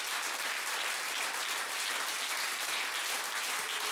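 Studio audience applauding, many hands clapping at once.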